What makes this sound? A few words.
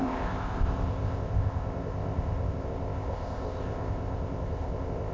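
car engine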